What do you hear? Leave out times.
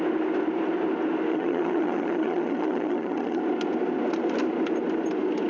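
Steady drone of a car being driven, heard from inside the cabin.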